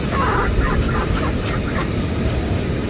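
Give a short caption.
Sharp clicks and knocks of a machete blade working a bamboo pole.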